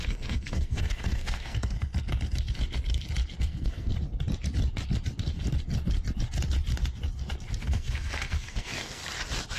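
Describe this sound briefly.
Fast, rough rubbing and rustling of disposable gloves on hands moving right at a foam-covered microphone: the gloved hands rub together and slide along the forearm.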